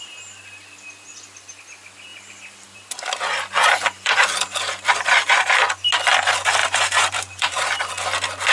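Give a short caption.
Fiberglass laminating roller rolled back and forth over resin-soaked fiberglass cloth, making rasping strokes.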